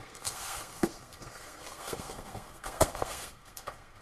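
Cardboard shipping box and its foam packing insert being handled and lifted out, rustling and scraping, with two sharp knocks: one about a second in and a louder one about three seconds in.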